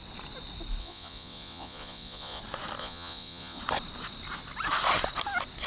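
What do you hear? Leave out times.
Litter of 16-day-old puppies nursing and scrambling over one another on a blanket.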